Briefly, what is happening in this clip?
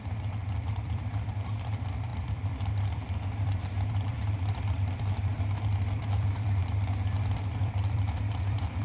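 Modified pulling tractor's multiple V8 engines idling loud and steady, with a few short throttle blips. The tractor is at hook-up to the sled.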